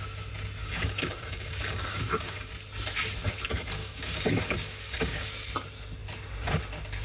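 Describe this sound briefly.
Hand tools clicking and tapping against a metal brake caliper at irregular intervals.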